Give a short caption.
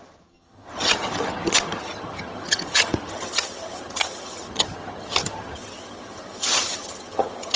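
Dry rapeseed stalks being cut by hand at harvest.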